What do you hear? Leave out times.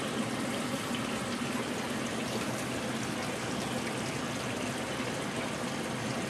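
Rusty gas water heater giving off a steady rushing noise.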